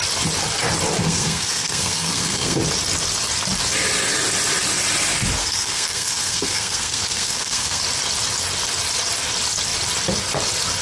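Chicken thigh frying in oil in a frying pan: a steady sizzle with scattered crackles and pops. The hiss grows louder for about a second and a half in the middle.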